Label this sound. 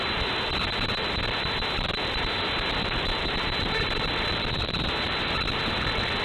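static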